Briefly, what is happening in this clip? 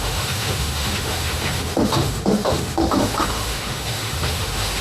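Fried rice sizzling in a wok over a gas burner.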